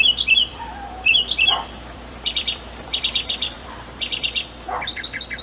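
A bird chirping: short chirps about once a second, then from about two seconds in, runs of quick repeated notes.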